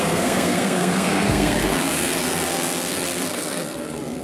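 A pack of motocross dirt bikes accelerating off the start line together at full throttle, many engines sounding at once. The sound fades a little near the end as they pull away.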